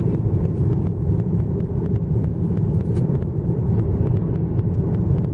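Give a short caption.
Steady cabin noise of a Boeing 737-900ER in flight, heard inside the cabin at a window seat by the wing. It is a deep, even rumble of the CFM56 engines and the air rushing past the fuselage.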